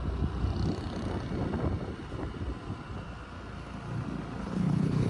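Motorbike running along a road, its engine hum mixed with wind noise on the microphone, growing louder near the end.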